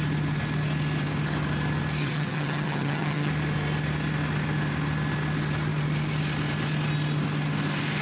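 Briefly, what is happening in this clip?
A steady low machine hum under even background noise, with no clear strikes or changes.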